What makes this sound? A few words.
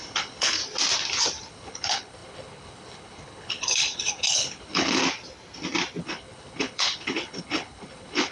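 crisps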